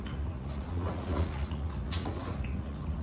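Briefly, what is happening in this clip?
Close-miked eating: wet chewing and mouth clicks, with scattered soft squishy ticks from food handled by hand, over a steady low hum.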